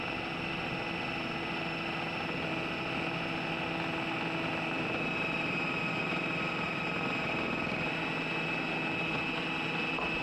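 Electric food processor motor running steadily, its blade spinning through flour and eggs as pasta dough starts to mix, with a steady motor hum under the churning.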